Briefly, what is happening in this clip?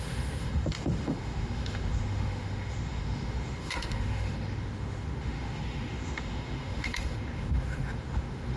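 A handful of short, sharp clicks from a hand caulking gun as its trigger is worked to squeeze out sealant, a few with a brief metallic ring, over a low steady background.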